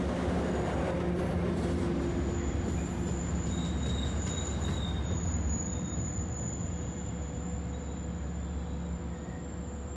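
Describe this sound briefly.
MBTA commuter-rail train of bilevel coaches rolling past and away.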